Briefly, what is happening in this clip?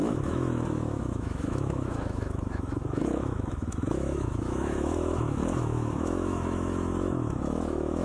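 KTM 450 XCF dirt bike's four-stroke single-cylinder engine running on trail, its pitch rising and falling with the throttle, over a clatter of the bike working over rough ground.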